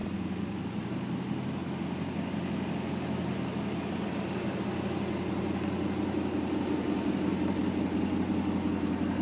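Off-road vehicle engines running at low revs: a steady engine hum that grows a little louder over the last few seconds as a Ram 1500 TRX pickup crawls closer along the rutted trail.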